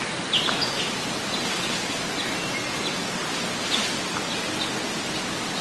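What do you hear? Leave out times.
Birds chirping.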